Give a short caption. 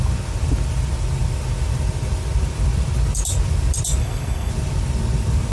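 Computer mouse clicking.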